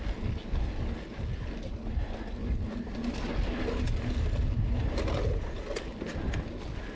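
Mountain bike riding along a trail: wind buffeting the microphone with a low rumble, and from about halfway a series of sharp clicks and rattles as the bike goes over rough ground.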